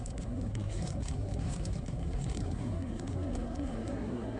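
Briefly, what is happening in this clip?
1996 Opel Corsa B driving, heard from inside the cabin: engine and tyre noise.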